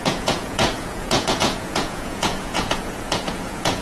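Pen tip tapping and clicking on the glass of an interactive whiteboard display during handwriting: about a dozen sharp, irregular clicks.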